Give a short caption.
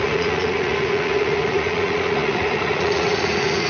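Wood lathe running with a turning chisel cutting into the spinning wooden table leg.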